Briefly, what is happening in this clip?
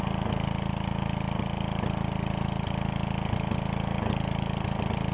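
Gravely 5665 walk-behind tractor's Kohler engine running steadily under its own power, now on a new fuel pump that has cured the carburetor flooding.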